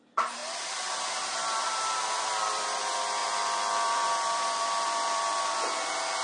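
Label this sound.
electric motor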